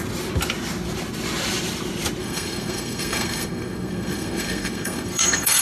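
Kitchenware clinking: a sharp click and then a louder metallic clatter with a brief ringing, about five seconds in, over a faint steady background.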